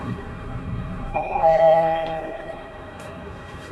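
Elevator arrival chime: two tones, a higher one followed a moment later by a lower one, both ringing on and fading away over about two seconds.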